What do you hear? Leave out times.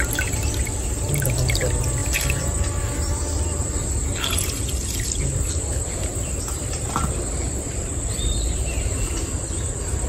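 Water splashing, trickling and being poured as freshwater snails are rubbed clean by hand in a steel plate, with small clicks of shells against the metal, over a steady low rumble. A few short bird chirps sound early on.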